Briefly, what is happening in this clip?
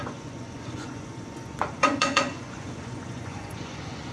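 Wooden spatula stirring a simmering, watery paneer curry in a nonstick pot, over a steady low sizzle.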